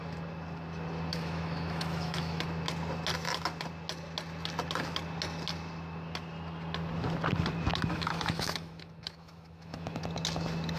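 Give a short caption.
A blade cutting and scraping the outer sheath of a thick armoured power cable, with irregular clicks and scrapes of hand tools against the cable, over a steady low hum.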